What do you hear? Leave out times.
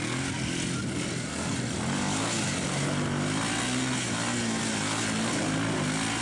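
Yamaha quad's engine revving up and down over and over as it is spun in tight donuts on grass.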